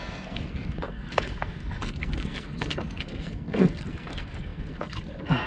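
Steady low rumble of a small outrigger fishing boat at sea, with water hiss and scattered light clicks. Two short louder sounds stand out, one about three and a half seconds in and one near the end.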